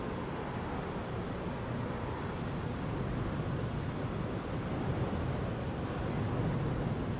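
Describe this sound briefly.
Steady rumble of road traffic from the M5 motorway passing overhead on its viaduct.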